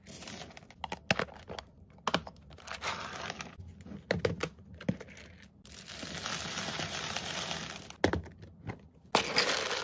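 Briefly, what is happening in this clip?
Dry rodent kibble and pellets scooped and poured into a clear plastic bin, rattling against the plastic and each other in long pours and short scoopfuls, with a plastic food bag crinkling as it is opened and emptied.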